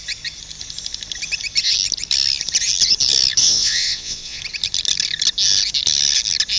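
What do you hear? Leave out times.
Swiftlet call track.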